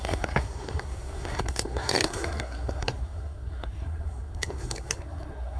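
Bag of mesquite wood chips being carried and handled: light rustling and scattered small clicks, with a brief louder rustle about two seconds in, over a low steady rumble.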